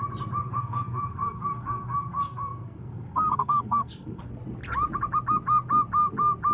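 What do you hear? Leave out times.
Zebra dove cooing.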